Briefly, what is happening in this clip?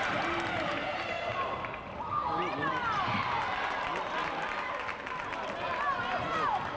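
Basketball game in play in a gym: the ball bouncing on the wooden court, with shouting and chatter from players and spectators throughout.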